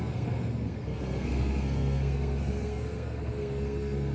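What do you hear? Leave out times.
Sany SY365H crawler excavator's diesel engine running steadily as the machine swings and lowers its boom. A few sharp knocks come through.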